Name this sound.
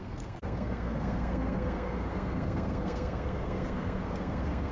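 traffic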